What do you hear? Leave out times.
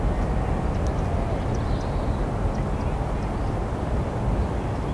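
Outdoor riverside morning ambience: a steady low rumble of background noise.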